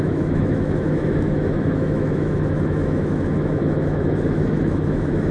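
A vehicle engine running steadily: a constant low drone with an even rumble and no change in speed.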